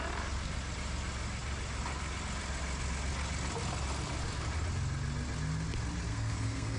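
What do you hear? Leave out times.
Pickup truck engine running steadily after starting.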